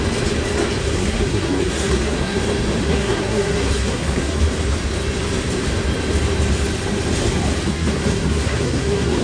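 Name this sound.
freight train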